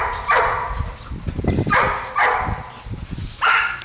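Dogs barking in play: sharp barks coming in pairs about half a second apart, three pairs with short pauses between.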